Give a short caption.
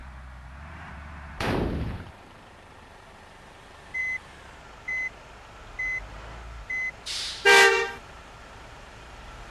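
A motor vehicle running steadily.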